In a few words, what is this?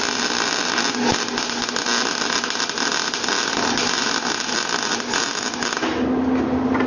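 welder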